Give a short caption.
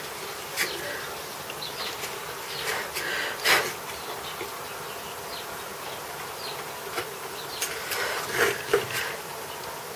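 A chip-carving knife cutting into wood.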